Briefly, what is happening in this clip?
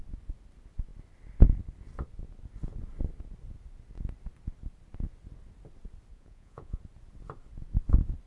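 Chef's knife cutting tomatoes on a bamboo cutting board: irregular knocks of the blade striking the wood as the slices are diced.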